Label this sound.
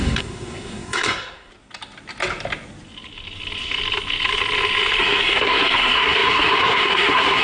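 kettle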